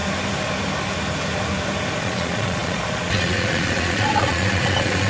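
A steady hiss with a low hum under it. The mix shifts slightly about three seconds in, and a few faint ticks follow.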